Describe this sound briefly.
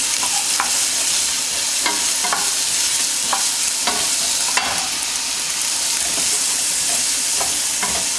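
Sliced red onions and grated ginger frying in oil in a stainless steel pan with a steady sizzle, while a wooden spoon stirs and scrapes them, knocking against the pan.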